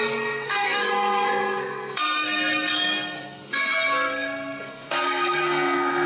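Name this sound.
church bell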